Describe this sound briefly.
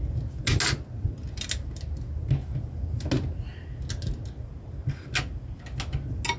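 Plastic LEGO bricks clicking as they are handled and pressed together on a baseplate: irregular sharp clicks, with a few louder snaps.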